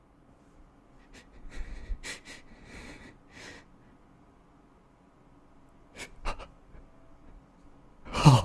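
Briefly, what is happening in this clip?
A man breathing, sniffing and making short wordless vocal noises close to the microphone, in scattered bursts with small clicks between.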